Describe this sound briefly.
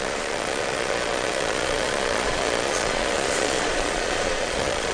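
Steady, fairly loud background noise of a street-food stall.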